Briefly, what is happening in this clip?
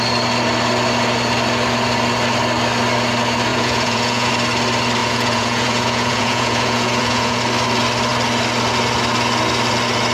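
Horizontal metal-cutting band saw running with a steady hum while its blade cuts through a steel all-thread rod.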